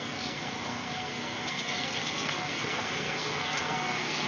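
Outdoor ambience: short, falling bird chirps repeat every half second or so over a steady background hum.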